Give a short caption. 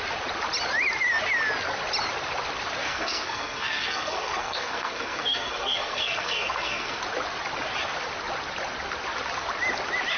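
Steady running-water hiss.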